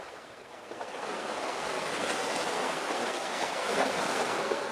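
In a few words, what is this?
waves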